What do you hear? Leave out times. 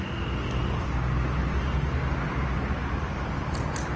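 Steady road traffic from many cars: engines humming and tyres on the road, swelling and easing as vehicles pass, with no break.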